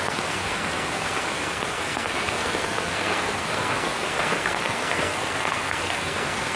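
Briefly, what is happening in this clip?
Steady hiss with scattered faint clicks and crackles, the surface noise of an old 1930s optical film soundtrack.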